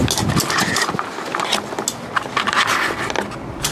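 Handling noise from a handheld camera being picked up and swung around: scattered light clicks, knocks and rustling.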